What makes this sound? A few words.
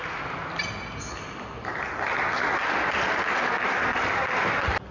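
applause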